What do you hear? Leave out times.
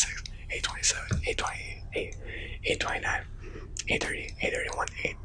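A man whispering numbers one after another, counting aloud through the eight hundreds.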